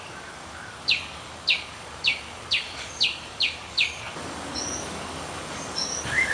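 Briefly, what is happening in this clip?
A bird singing.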